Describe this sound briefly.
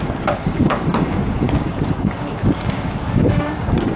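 Wind buffeting the microphone in gusts, a steady low rumble with irregular knocks, and a few short faint pitched sounds in the background.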